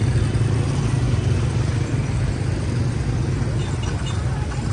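Motor vehicle running with a steady low drone and road noise.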